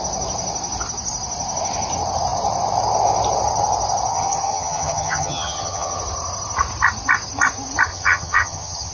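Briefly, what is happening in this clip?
Insects chirring steadily at a high pitch, faint, with scattered short ticks.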